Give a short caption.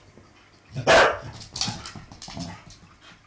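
Staffordshire bull terrier cross German shepherd barking in play: about a dozen sharp barks, some in quick runs of three.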